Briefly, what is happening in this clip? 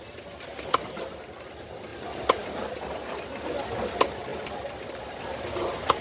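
Large knife chopping a pangas fish into steaks on a wooden chopping block.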